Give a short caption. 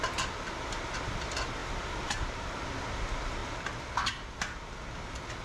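Scattered metallic clicks and knocks of hand tools and bolts as a motorcycle swing arm is fitted and bolted in, over a steady background hiss.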